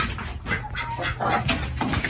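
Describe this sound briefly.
Chickens clucking in short, scattered calls, over a steady low rumble.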